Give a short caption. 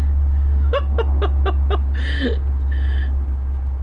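A steady low rumble runs throughout.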